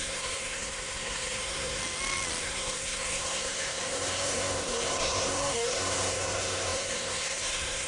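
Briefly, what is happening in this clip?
Old diesel crawler bulldozer running steadily as it pushes snow, a constant mechanical whine over engine noise.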